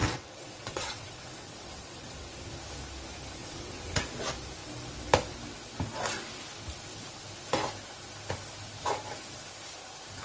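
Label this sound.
frying pan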